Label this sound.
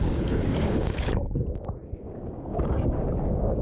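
wind and water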